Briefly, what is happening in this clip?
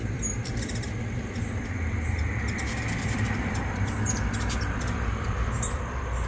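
Hummingbirds at a feeder giving short, high squeaky chips and clicks.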